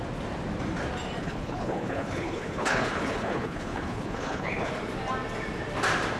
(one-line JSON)
{"title": "Tube station, Bond Street, Londres, Royaume-Uni - Bond Street", "date": "2016-03-16 10:51:00", "description": "Inside the tube station, zoom H6", "latitude": "51.51", "longitude": "-0.15", "altitude": "32", "timezone": "Europe/London"}